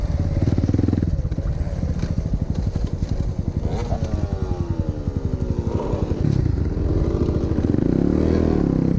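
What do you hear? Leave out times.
150cc pit bike's single-cylinder engine running under way.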